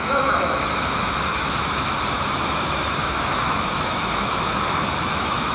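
Steady rushing water noise in an aquarium tank, even and unbroken.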